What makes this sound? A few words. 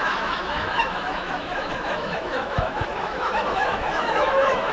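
audience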